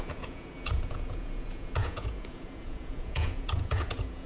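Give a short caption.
Typing on a computer keyboard.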